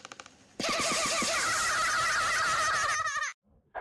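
Paper crumpling, then a loud warbling, rattling sound for nearly three seconds that cuts off suddenly.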